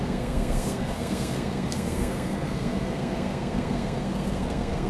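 Steady low room hum, with a few faint scratchy strokes of a felt-tip pen drawing curved lines on paper in the first two seconds.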